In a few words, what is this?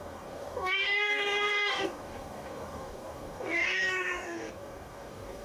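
cat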